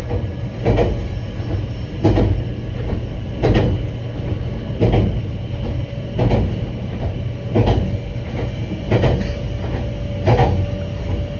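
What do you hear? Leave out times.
Inside a former Odakyu HiSE Romancecar electric train (Nagano Electric Railway 1000 series) running at speed between stations: a steady low rumble with regular clacks of the wheels over the rail joints.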